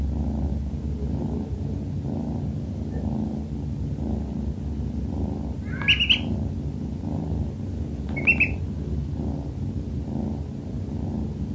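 Kitten purring, a low steady rumble with an even pulse. Over it come a few short, high peeps from a duckling, about five and a half and eight and a half seconds in and again near the end.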